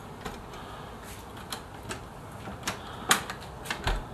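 A key being turned in the newly fitted lock of a metal entry door: a series of light, irregular mechanical clicks as the lock works through its turns, the loudest a little over three seconds in, with a low thud just after four seconds.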